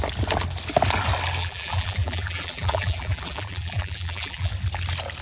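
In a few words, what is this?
water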